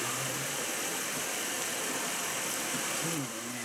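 Steady rushing background noise, like a fan or air conditioner running in the room, with a few faint low murmurs of a voice; the noise eases slightly near the end.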